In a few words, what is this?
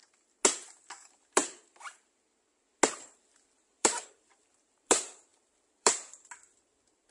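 wood chopping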